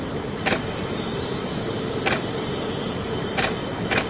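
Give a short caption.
Steady high-pitched drone of an insect chorus in rainforest.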